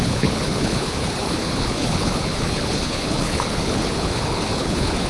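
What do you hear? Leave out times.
Steady rush of a tall waterfall plunging into a pool.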